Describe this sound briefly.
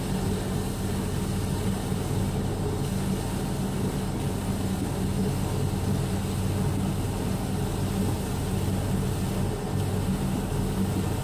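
SD-01 crinkle-cut paper filler machine running steadily: a motor hum with a noisy mechanical rush as its rollers cut paper into crinkled strips.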